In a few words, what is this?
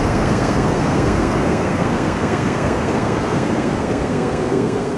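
surf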